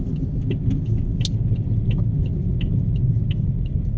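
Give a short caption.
Steady low road and engine rumble heard inside a car cruising on a highway.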